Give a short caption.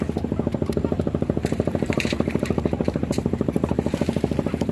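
An engine running steadily at idle, a low even hum with a fast pulse. Scattered light clicks and scrapes come from fishing tackle being handled.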